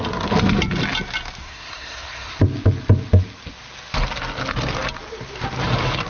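Grisette clams tipped into a hot oiled pan of chopped onion, shallot and garlic: the shells clatter in, a few sharp knocks follow around the middle, then they sizzle in the fat while a wooden spatula stirs and scrapes them around, louder in the second half.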